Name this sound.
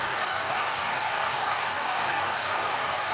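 motorcycle engine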